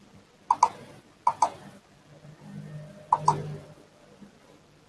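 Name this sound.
computer mouse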